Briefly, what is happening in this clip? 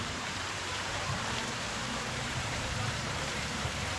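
Water splashing steadily into a pool from fountains, a mushroom fountain's falling curtain and spouts pouring off a play structure, heard as an even rain-like hiss.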